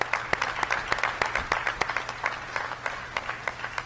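Audience applause, many hands clapping at once, thinning out and dying away near the end.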